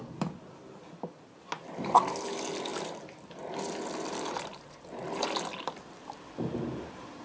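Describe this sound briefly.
Hot water from an electric hot water dispenser pouring into a ceramic bowl in several separate spurts, after a few light clicks.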